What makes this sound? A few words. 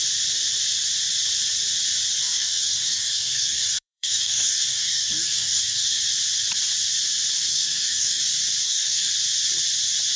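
insects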